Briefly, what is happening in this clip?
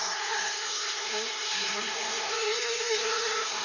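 A mitre saw blade spinning down with a falling whine.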